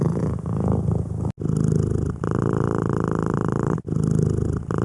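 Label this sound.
cat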